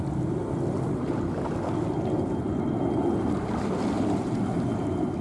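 Jet engine noise from an Airbus A320-216's twin CFM56 turbofans at climb power: a steady low roar growing louder as the airliner passes overhead after take-off, with a faint high whine about one and a half seconds in.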